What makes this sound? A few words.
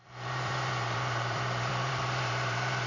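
sprayer engine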